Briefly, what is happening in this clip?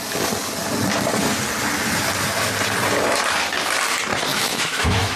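Release paper being peeled off the back of a self-adhesive vinyl floor tile: a continuous rustling full of small clicks and crackles.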